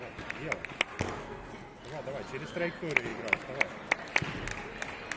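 Plastic table tennis ball clicking in quick, evenly spaced runs of bounces and hits, about three clicks a second, with the sharpest run a little past the middle. Faint voices underneath.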